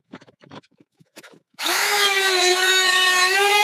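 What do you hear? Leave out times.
A hand-held router running along the edge of a wooden pizza peel in three long stretches, a high whine whose pitch sags and recovers as the bit cuts into the wood, with scattered clicks and knocks between the runs.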